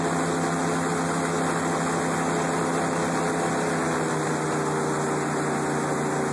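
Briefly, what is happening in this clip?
Airboat's engine and large air propeller running loud and steady.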